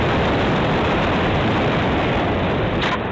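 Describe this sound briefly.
Overloaded rush of wind and the electric motor of a Radjet 800 RC flying wing in flight, heard through its onboard camera's microphone as a loud, steady noise with no clear tone.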